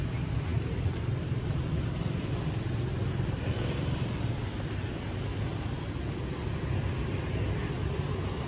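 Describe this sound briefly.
Steady rumble of road traffic, even and unbroken, with most of its weight in the low end.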